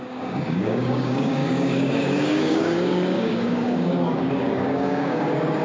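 Pre-war racing car engines running hard as the cars accelerate past, the engine note climbing in pitch, dropping back once about two and a half seconds in and climbing again.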